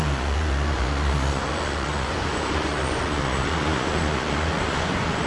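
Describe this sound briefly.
Steady road traffic rumble.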